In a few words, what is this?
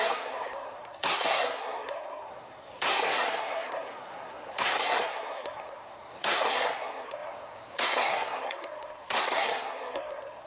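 pistol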